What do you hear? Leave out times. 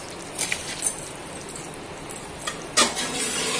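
Spiced broth boiling in a large pot, bubbling with scattered small plops and clicks as raw rice is tipped in.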